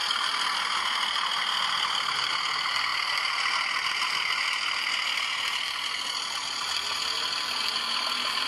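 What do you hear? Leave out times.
Model diesel locomotives running on garden railway track: a steady mechanical whir of motors and gears with wheel noise on the rails, and sweeping changes in pitch as a train passes close by.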